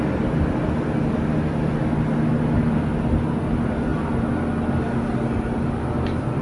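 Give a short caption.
Steady running noise of a Disney Skyliner gondola cabin travelling along its cable, heard from inside the cabin.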